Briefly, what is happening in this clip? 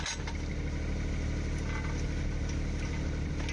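Kubota mini excavator's diesel engine running steadily, with a few sharp metal clanks as its quick hitch picks up a small bucket by its pins.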